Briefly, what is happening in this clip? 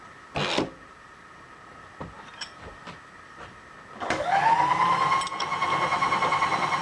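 An electric power tool's motor spins up with a quick rising whine.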